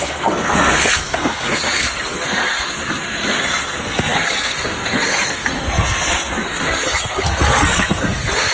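Steady rush of floodwater filling a street, with wind buffeting the microphone.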